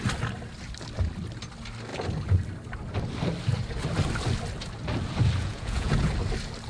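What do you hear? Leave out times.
Wind buffeting the microphone in uneven gusts, with waves washing against the hull of a small boat at sea.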